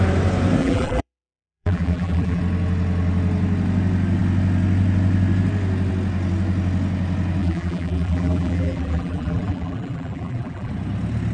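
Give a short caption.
JCB telehandler's diesel engine running steadily under load, its note wavering up and down as the machine works.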